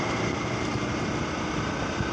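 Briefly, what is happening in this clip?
Motorcycle running along a road with steady engine and wind noise. Vehicle horns toot briefly several times.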